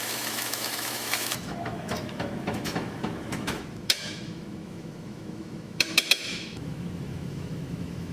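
Food sizzling in a nonstick frying pan, cut off suddenly about a second in. Then scattered clicks and knocks as kitchen dishes and a microwave drawer are handled, over a low hum.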